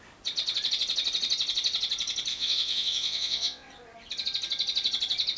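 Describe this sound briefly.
Lovebird's 'ngekek panjang': a long, unbroken run of rapid, high, fast-repeated chattering notes.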